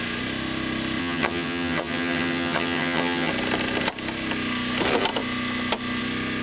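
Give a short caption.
Hydraulic rescue cutter (jaws of life) cutting through a car's roof pillars.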